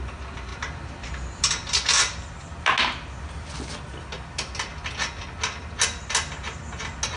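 Scattered metal clicks and clinks from hands and tools working on an exhaust pipe and muffler mounted on an engine run stand, with a sharper knock about three seconds in.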